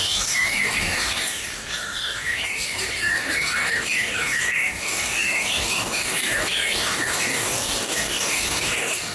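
Several caged white-rumped shamas (murai batu) singing at once, a dense overlapping mix of whistles and chirps with no break.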